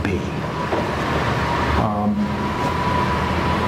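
Occasional speech from a voice, with a steady rushing background noise and a faint steady high tone beneath it.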